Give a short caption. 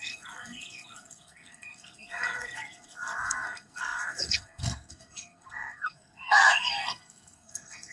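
House crows cawing as a flock feeds: single calls scattered through.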